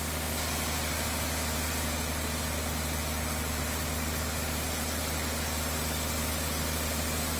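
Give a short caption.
Large sawmill log bandsaw running steadily, an even low mechanical hum that holds without change.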